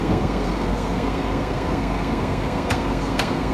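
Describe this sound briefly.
Alstom Citadis Dualis tram-train running on the line: a steady low rumble with a constant hum and a few light clicks.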